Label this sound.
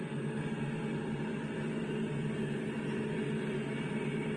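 hydraulic pump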